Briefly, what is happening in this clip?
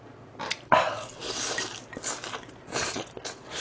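A person eating close to the microphone: bites and chewing of spicy stir-fried instant noodles wrapped in dried seaweed.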